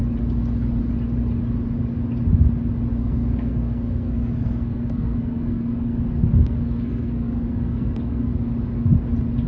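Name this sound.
hum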